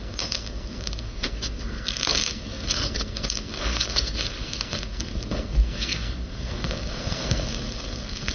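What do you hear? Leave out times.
Crispy soap balls of shredded soap being crushed and crumbled between the hands: dry crunching and crackling.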